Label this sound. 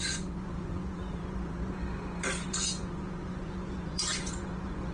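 pot stirring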